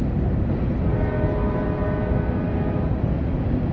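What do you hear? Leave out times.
Freight train cars, tank cars and covered hoppers, rolling steadily across a steel railroad bridge. The rolling noise is loud and continuous.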